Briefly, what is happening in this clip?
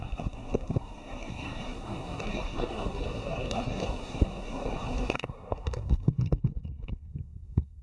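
Muffled water noise picked up by a camera held underwater: a low rumbling with scattered knocks and clicks against the housing.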